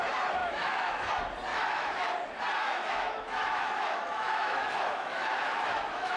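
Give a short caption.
Boxing crowd in a large hall shouting and cheering on the fighters, many voices at once.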